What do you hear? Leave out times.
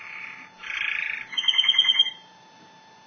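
Domestic canary singing: rapid trills and buzzy rolled phrases.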